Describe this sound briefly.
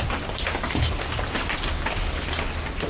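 Light rain falling, with scattered raindrops ticking sharply on nearby surfaces.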